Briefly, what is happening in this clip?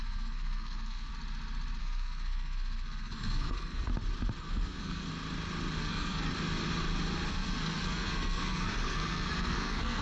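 Go-kart engines idling on the starting grid, heard from a helmet-mounted camera.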